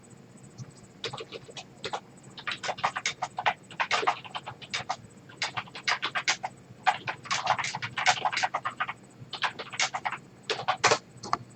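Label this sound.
plastic wrapping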